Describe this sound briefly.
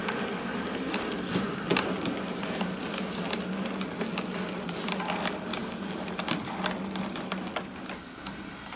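Model railway diesel shunter running with a rake of hopper wagons: a faint steady motor hum under irregular light clicking of the wheels over rail joints and points.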